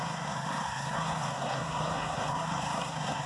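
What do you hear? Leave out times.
1983 Wheel Horse C145 garden tractor's single-cylinder Kohler engine running steadily under load as it pulls a Brinly moldboard plow through sod.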